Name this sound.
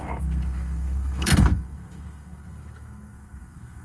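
vehicle cabin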